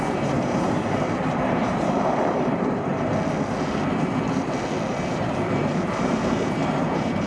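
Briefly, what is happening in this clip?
Four Rolls-Royce Trent 500 turbofans of an Airbus A340-600 flying past overhead.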